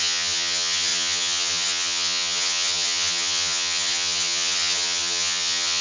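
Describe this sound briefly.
Glassblower's gas torch flame hissing steadily as it heats a glass frit and seal.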